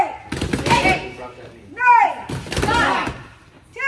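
Boxing gloves smacking against focus mitts in quick clusters of blows from several pairs. A voice calls out a count about every two seconds to keep the punches in time.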